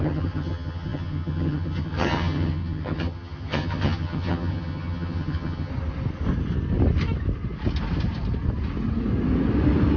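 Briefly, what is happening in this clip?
2012 Peterbilt 320 garbage truck with an Amrep automated side loader, running on natural gas, creeping up to the curbside carts.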